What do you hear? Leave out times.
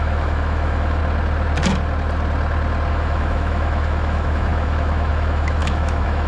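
Bobcat skid steer loader's engine running steadily.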